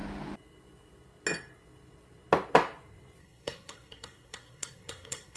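A long metal spoon clinking against a glass measuring jug: a few separate clinks, then from about halfway a quick, regular run of clinks, about four a second, as it stirs a thick milk mixture.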